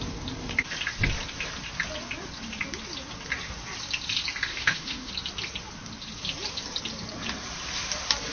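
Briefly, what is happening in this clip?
Flatbread dough frying in a wide pan of hot oil: a steady sizzle that comes up as the dough goes in, with many short sharp pops and crackles scattered through it.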